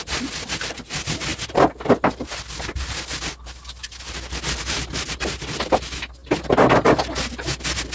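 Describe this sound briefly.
Paint roller on an extension pole rolling paint onto a plaster wall: a wet rubbing in repeated strokes.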